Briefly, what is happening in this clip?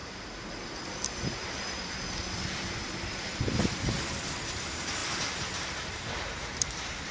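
Bicycle riding noise.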